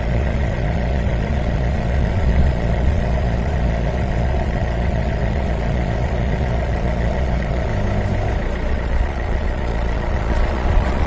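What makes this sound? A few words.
air compressor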